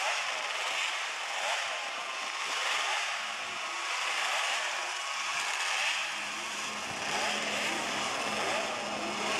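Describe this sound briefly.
Several classic Yamaha two-stroke racing motorcycles running together, their throttles blipped over and over so the revs rise and fall in quick, overlapping bursts.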